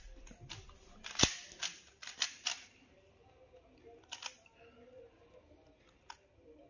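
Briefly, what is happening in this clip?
A 3x3 Rubik's cube being turned quickly by hand: rapid, irregular clicking and clacking of the plastic layers, in bursts of several turns with short pauses between them.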